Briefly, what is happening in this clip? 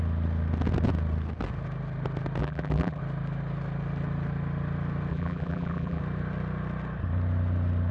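Honda Varadero XL1000's 996 cc V-twin engine running steadily under way, heard from the bike with a rush of wind and road noise. Its pitch and loudness step up or down a few times as throttle and gear change.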